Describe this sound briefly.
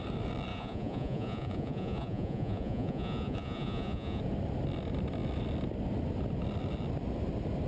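Loud wind rushing over the microphone mixed with the running engine of a flex-wing ultralight trike as it lands and rolls out on the runway.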